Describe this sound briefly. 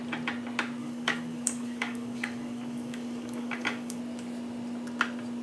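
Silicone spatula stirring melted chocolate and cream into ganache in a glass bowl, with irregular clicks and taps against the glass. A steady low hum runs underneath.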